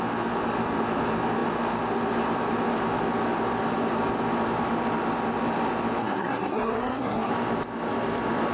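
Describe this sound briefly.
Pole-pig high-voltage transformer powered up and feeding a TV flyback transformer, giving a loud, steady electrical buzz. The flyback is not arcing or burning; it holds up under the voltage.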